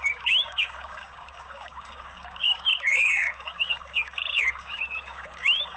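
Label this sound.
thrush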